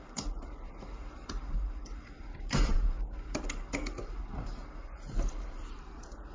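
Screwdriver and metal jumper links clicking against the screw terminals of a control transformer's terminal block as the screws are driven down; a few scattered clicks, the loudest about two and a half seconds in.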